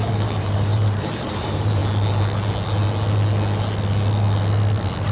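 Center-console boat's engine humming steadily while under way, under a constant rush of wind and churning wake water.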